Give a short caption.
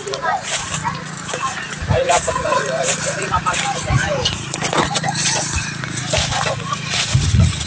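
Outdoor ambience of indistinct distant voices, with scattered clicks and rustles from handling close to the microphone.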